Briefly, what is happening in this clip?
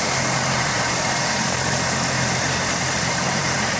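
Kazan Ansat helicopter's twin turboshaft engines and main rotor running on the ground before takeoff: a steady turbine whine and rush.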